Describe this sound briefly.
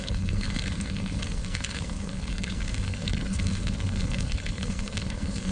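Steady wind rush on the microphone of a camera on a racing gravel bike, with a fine crackle of tyres rolling over a gravel road at about 20 mph.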